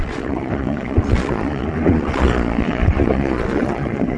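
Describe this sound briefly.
Kayak being paddled through choppy sea: wind buffeting the microphone over the rush and splash of water.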